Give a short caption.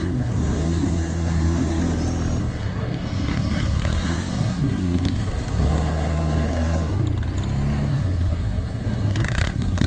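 An ATV's engine running under load on a rough sandy trail, its pitch rising and falling again and again as the throttle is opened and closed.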